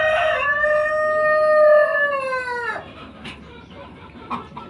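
A rooster crows once: a loud, long call of about three seconds that holds its pitch and then falls away at the end.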